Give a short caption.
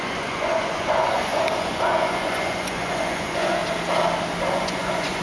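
Steady city street noise.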